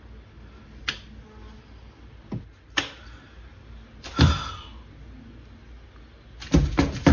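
Keys on a neck lanyard jangling in scattered clicks: a few single ones, then a quick cluster of several near the end, which is the loudest part.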